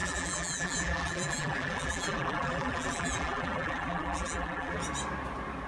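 Young great tits calling: clusters of short, high-pitched notes repeated every second or so, most frequent in the first second. Under the calls runs a steady background hum.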